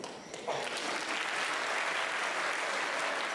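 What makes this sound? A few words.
applause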